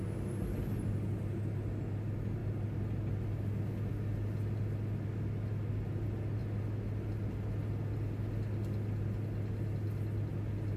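Semi-truck's engine and road noise heard from inside the cab while cruising at highway speed: a steady low drone.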